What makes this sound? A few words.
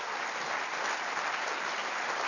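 applause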